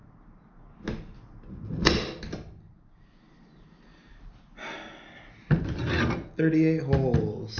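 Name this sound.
hand tool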